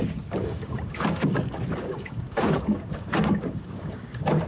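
Small waves slapping against the plywood hull of a small sailing dinghy, irregularly about once a second, over a steady rumble of wind on the microphone.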